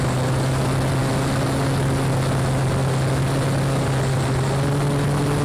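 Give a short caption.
Webra Speed 55 two-stroke glow engine in a model biplane running under power, heard close up from on board, with propeller and air noise.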